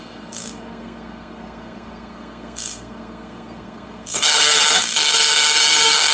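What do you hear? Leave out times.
AC TIG welding arc from a Lincoln TIG 200 welder running at 200 amps and 150 hertz.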